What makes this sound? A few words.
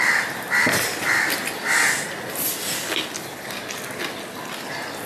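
crow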